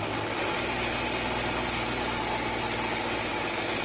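Single-serve blender motor running steadily at full speed, blending chickpeas, tahini and lemon juice into hummus.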